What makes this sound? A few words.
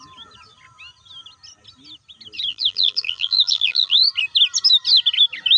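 white-eye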